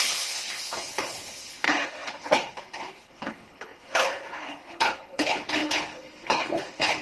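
Hot ghee tempering with cumin seeds and dried red chillies poured into besan kadhi, sizzling loudly at the start and dying away over about two seconds. After that come several metal clanks and scrapes as a steel plate lid is set on the pan and lifted off.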